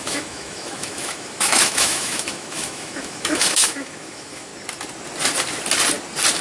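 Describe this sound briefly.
Split bamboo strips rustling, slapping and clacking against each other as they are woven by hand into a flat lattice panel. The clacks come irregularly.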